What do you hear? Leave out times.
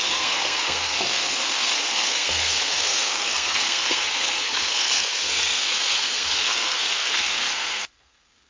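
Stir-fry of bean thread noodles, lily flowers and ground pork sizzling steadily in a hot frying pan.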